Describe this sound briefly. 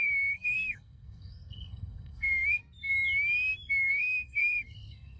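Green pigeon (punai) whistling.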